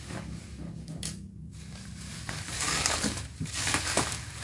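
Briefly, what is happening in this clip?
Plastic bubble wrap crinkling and tearing as it is pulled off a cardboard TV box, in irregular rustles with a few sharp louder cracks.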